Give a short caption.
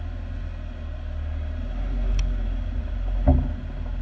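Jeep engine running steadily at low revs as it crawls up a snowy off-road trail, with a few short knocks along the way.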